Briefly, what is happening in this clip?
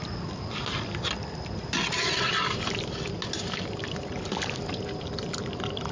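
Metal utensils, a wire-mesh strainer and tongs, clinking and scraping in a wok of simmering water as the meat is skimmed and stirred, with splashes of liquid in several short bursts.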